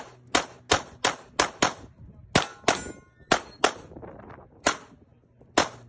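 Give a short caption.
CZ SP-01 pistol firing a fast string of about fifteen shots, mostly in quick pairs, each a sharp crack with a short ringing tail.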